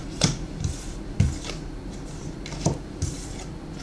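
Tarot cards being handled and laid down on a wooden table: a few light taps and slides of card on wood, spread over the few seconds.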